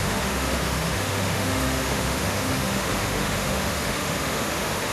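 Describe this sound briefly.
A waterfall's steady rush of falling water.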